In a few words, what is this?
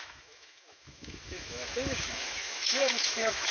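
handgun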